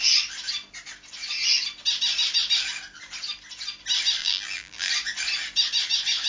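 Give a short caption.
Many caged pet birds, budgerigars and cockatiels among them, chirping and chattering in a dense high twitter. It comes in several long bursts with quieter stretches between, with frequent short clicks throughout.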